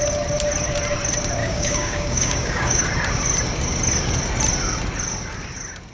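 Crickets chirping steadily in a high, even pulse of about three chirps a second, with the occasional crackle and pop of a wood campfire. The sound fades out near the end.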